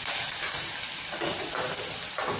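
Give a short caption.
Chopped onion sizzling in hot oil in a pan, with a spoon scraping and stirring it now and then.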